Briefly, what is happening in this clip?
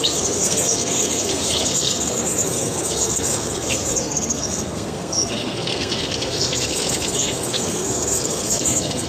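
Outdoor nature ambience: a steady background hiss with many short, high bird chirps scattered throughout.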